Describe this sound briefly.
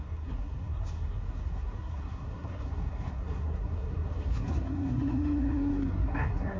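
Car cabin noise while driving: a steady low rumble of engine and road.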